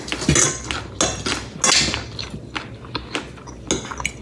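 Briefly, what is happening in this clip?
A metal fork clinking and scraping against a plate during a meal, in scattered sharp clinks.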